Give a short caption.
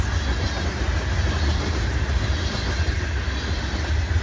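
Freight train of covered hopper cars rolling past at close range: a loud, steady rumble from the wheels and cars, with a regular clickety-clack from the wheels on the rails.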